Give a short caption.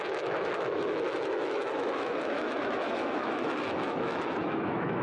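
F-16 fighter jet flying past, a loud, steady jet roar.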